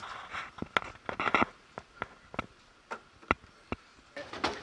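Irregular clicks and light knocks with brief rustling, from canoes and kayaks being strapped down on a boat trailer.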